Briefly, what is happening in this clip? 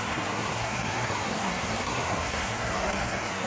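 Steady road traffic noise, with cars passing in a continuous wash that swells and eases a little.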